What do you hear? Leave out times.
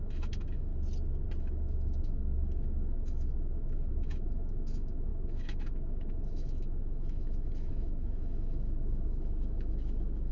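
A car being driven in city traffic: steady low engine and road rumble with scattered light clicks and ticks.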